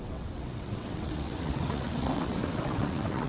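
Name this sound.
street traffic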